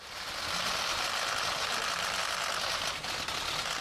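Many camera shutters clicking rapidly and overlapping from a pack of press photographers, a dense continuous clatter that fades in over the first second.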